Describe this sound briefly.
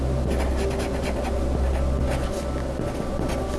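A soft lead pencil writing on paper: quiet, scratchy strokes in irregular runs, with small taps between them. Faint steady background tones sit underneath.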